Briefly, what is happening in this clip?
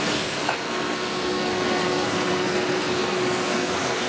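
Stemas edge sanding line running with panels passing through.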